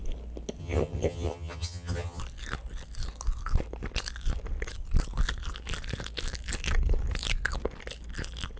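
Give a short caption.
Close-miked biting and chewing of a sheet of edible coloured paper.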